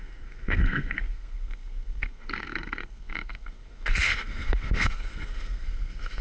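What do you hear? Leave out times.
Crunching and scuffing through packed snow.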